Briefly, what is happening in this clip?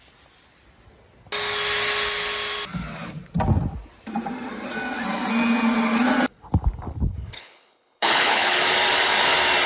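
Power tools running in a string of short clips that start and stop abruptly, among them a Ryobi sliding miter saw cutting pine boards. The motor pitch holds steady within each clip and steps up or down between them.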